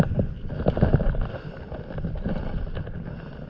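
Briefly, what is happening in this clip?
Stand-up paddle strokes dipping and splashing in calm sea water beside the paddleboard.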